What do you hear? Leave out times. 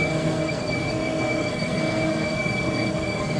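DMG Mori CLX 450 TC CNC lathe running: a steady machine hum with a regularly pulsing low tone, while the subspindle travels toward the main spindle.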